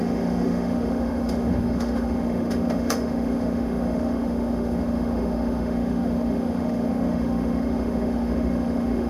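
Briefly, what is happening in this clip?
Passenger train running along the track, heard from on board: a steady rumble under a constant low hum.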